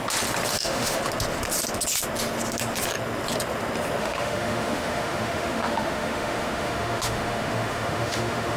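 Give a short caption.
Liquid poured from a plastic bottle into a glass soju bottle.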